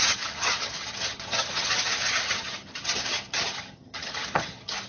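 Aluminium foil crinkling and crackling as it is pressed over a dish. The rustling is dense at first and thins to a few scattered crackles after about three seconds.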